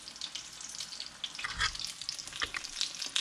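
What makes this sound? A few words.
frying fish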